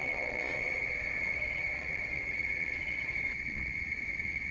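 Crickets calling at night in one steady, unbroken high-pitched drone.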